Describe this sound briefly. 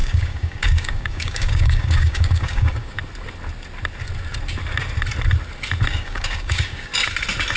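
Giant Faith 2 downhill mountain bike rattling and jolting over rocks and roots, heard through a helmet-mounted camera: irregular low thuds with scattered sharp knocks.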